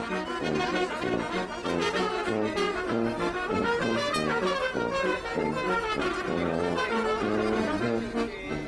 berlin, maybachufer: speakers corner neukölln - the city, the country & me: balkan street band
balkan street band with accordions and brass section
the city, the country & me: april 12, 2011